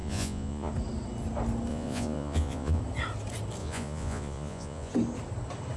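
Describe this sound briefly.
A handful of short, sharp knocks and clicks, irregularly spaced, over a low steady hum.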